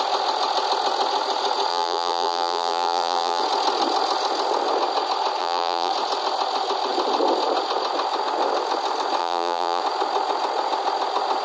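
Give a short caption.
Hesston 1880DT tractor's diesel engine idling steadily.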